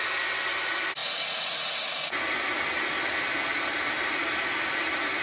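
Handheld hair dryer blowing hot air steadily onto a lithium battery's BMS temperature sensor to trigger its high-temperature cutoff. Its hiss thins for about a second early on, then returns, and the dryer stops near the end.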